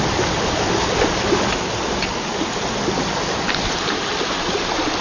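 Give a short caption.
Fast-flowing stream water rushing steadily.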